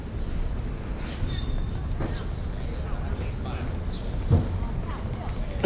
Lane, Sec., Anhe Rd., Da'an Dist. - walking in the Street
walking in the Street, Very hot weather